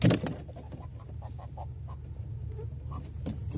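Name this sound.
fish handling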